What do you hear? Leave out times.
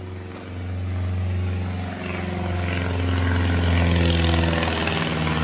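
Single-engine propeller floatplane flying low overhead.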